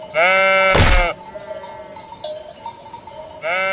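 Sheep bleating: two long bleats, one just after the start and one near the end. A single sharp knock about a second in is the clash of two rams' heads.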